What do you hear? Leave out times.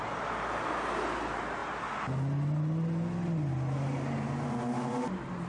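Car engines driving past and revving.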